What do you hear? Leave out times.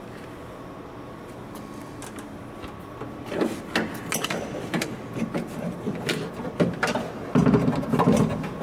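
Scattered clicks, taps and rattles of metal and plastic parts of an Acura RSX door latch and lock actuator assembly, with its linkage rods and plastic clips, being handled and fitted into the door shell. The clicks come in several short clusters.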